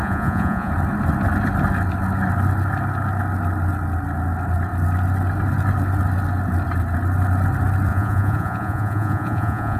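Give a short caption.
Off-road vehicle engine running steadily under light load as it crawls along a rough dirt trail, with a low, even drone that swells and eases slightly with the throttle.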